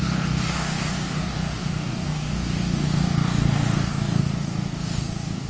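Steady low engine drone that swells to its loudest about three seconds in and then slowly fades, like a motor passing by.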